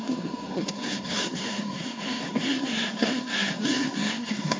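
Quick footsteps and rustling, about four steps a second, over a thin steady high-pitched tone.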